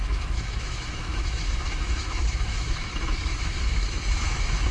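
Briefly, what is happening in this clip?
Skis running over groomed snow with wind rushing on the microphone, and a Ski-Doo snowmobile engine running steadily as it tows a line of skiers on a rope.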